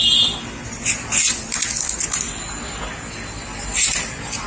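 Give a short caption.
Scattered crisp clicks and scrapes of fuchka being prepared in a ceramic bowl, as the puri shells and filling are handled.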